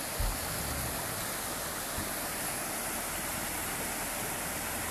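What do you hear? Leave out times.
Shallow, fast river rushing over stones: a steady hiss of running water.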